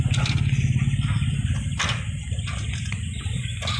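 Bare steel rims of a bicycle with its tyres removed, rolling over brick paving: a fast, continuous rattle that thins out after about two seconds, with one sharp knock about two seconds in.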